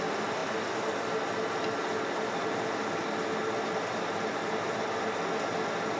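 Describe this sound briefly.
Metal lathe turning aluminium stock, a steady running drone with the cutting tool working the spinning part.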